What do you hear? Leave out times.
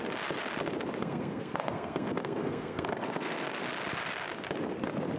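Fireworks finale: a dense, continuous barrage of overlapping bangs and crackle with no pauses.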